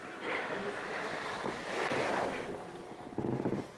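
A chihuahua stirring under a fleece blanket: soft rustling of the fabric and the dog's breathing and snuffling, with a quick run of snuffles near the end.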